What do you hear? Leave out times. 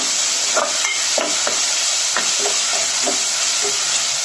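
Chopped tomatoes and onions sizzling in hot oil in an aluminium pressure cooker, stirred with a metal spoon that clicks and scrapes against the pot.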